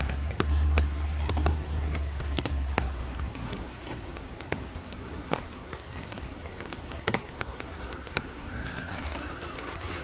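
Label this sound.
siren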